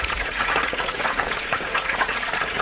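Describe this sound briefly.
Frozen cheese balls deep-frying in a pot of hot oil, the oil sizzling and crackling steadily.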